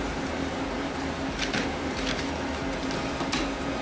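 A plastic toy basketball backboard being pressed onto a wall by hand, giving two short sharp clicks, one a little under two seconds in and one near the end, over a steady low hum.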